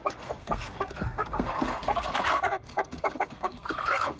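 Chickens clucking in a quick string of short notes, with louder bursts about two seconds in and near the end.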